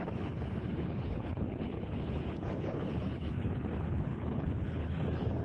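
Wind buffeting the microphone of a moving vehicle, a steady rumbling rush with road and engine noise beneath it.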